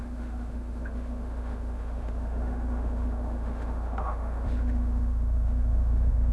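Chevrolet Niva's engine running under load while driving through deep ruts on mud tyres, a steady low hum that grows louder about two-thirds of the way in.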